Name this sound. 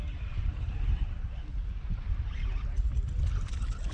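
fishing reel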